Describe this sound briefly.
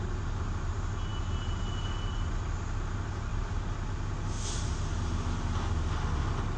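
Steady road-traffic noise from heavy vehicles running past, with a low hum throughout.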